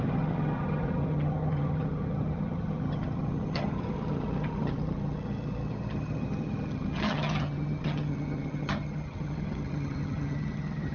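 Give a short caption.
Tractor engine running while driving, a steady low drone with a few sharp knocks and rattles.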